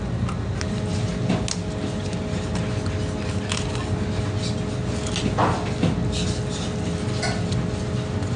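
Knife filleting a sea bream on a plastic cutting board: scattered light clicks and scrapes of the blade against bone and board, the sharpest about a second in, over a steady kitchen hum with a faint held tone.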